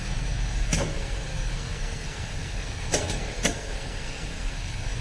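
Sharp metallic click about half a second in and a quick run of three clicks near four seconds as a soldering iron is lifted off a phone charging-port board and set aside, over a steady low hum.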